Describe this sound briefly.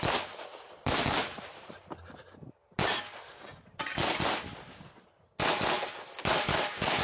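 9mm pistol fire from a CZ Shadow 2 at close range: a run of sharp shots in quick groups, with brief pauses between the groups.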